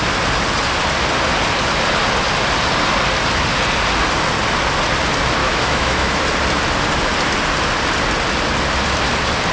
Andrzeja Kmicica, Wrocław, Poland - Thunderstorm Over Wroclaw
Thunderstorm Recorded over Wroclaw; recorded using Zoom H3-VR sitting on a window sill, hastily put there before the storm left! A good hour or so of recording, sadly clipped in places due to the volume of the storm. Distant sound of kestrels, and city ambience.